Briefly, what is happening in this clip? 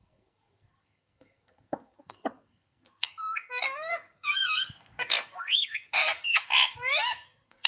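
Parakeet tapping its beak against a small mirror in a quick run of sharp clicks.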